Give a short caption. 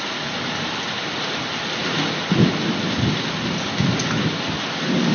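Steady hiss of heavy rain.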